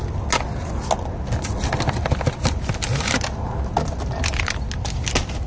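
Scattered light clicks and knocks of a removed stabilizer bar link and tools being handled, over a steady low rumble.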